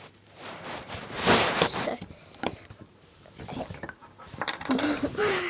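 Rainbow slime being pulled from its tub and squished by hand: a few short wet squelching, rustling bursts, the loudest about one and a half seconds in.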